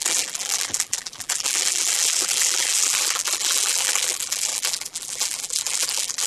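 Clear plastic packaging bags crinkling and rustling as the packed accessories are handled and unwrapped, a dense run of small crackles that is loudest in the middle.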